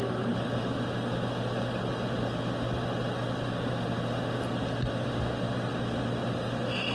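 Room tone: a steady low mechanical hum, with one short knock about five seconds in.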